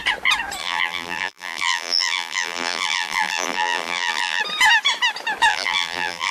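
Eurasian coot calls: many short, rapid honking notes overlapping in a dense stream, with a brief break about one and a half seconds in. The recording is billed as a hen coot calling in distress when lost from the flock.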